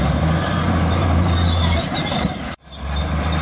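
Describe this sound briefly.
Heavy diesel earthmoving machinery, a bulldozer or dump truck.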